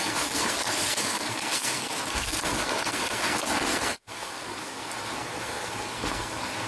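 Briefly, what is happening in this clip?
Dry fan-palm fronds rustling and scraping as they are lifted and laid over a bamboo roof frame, with a few short knocks.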